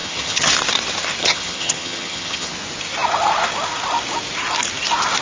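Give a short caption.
Chukar partridges foraging in grass: faint scattered clicks and rustles.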